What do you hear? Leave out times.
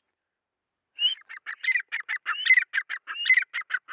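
Grey francolin calling in four long bouts of rapid, repeated shrill notes with short pauses between them.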